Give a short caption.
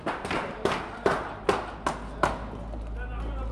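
A hammer knocking on wooden formwork as the timber shuttering is stripped from concrete columns.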